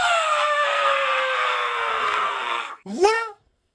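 A man's long, loud shout of joy, held for about three seconds with its pitch slowly falling, followed by a short second yell.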